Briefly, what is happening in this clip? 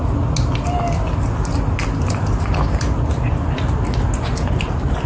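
Cat licking a lickable paste treat from a squeeze tube, making irregular wet smacking clicks with its tongue and mouth.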